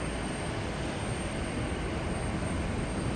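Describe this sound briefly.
Jet airliner engines heard across an airfield.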